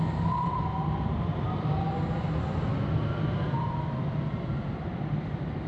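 DART Kinkisharyo light rail train running past the platform: a steady rumble of wheels on rail with whining tones that drift up and down in pitch.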